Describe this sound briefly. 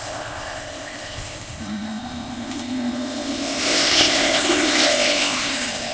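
Electric motorcycle (a Honda CB750 converted to electric) riding past.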